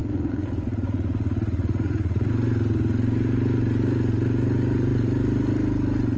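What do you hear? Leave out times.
Dirt bike engine running at low, steady trail-riding revs.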